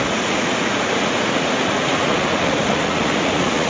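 Ocean surf breaking and churning against black volcanic rocks: a steady, loud rushing of white water with no let-up.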